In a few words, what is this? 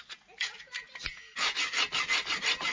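saw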